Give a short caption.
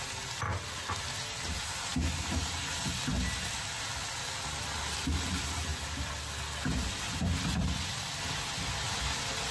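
Sliced pork sizzling in hot oil in a wok as it is stirred with a spatula, with occasional knocks of the spatula against the pan.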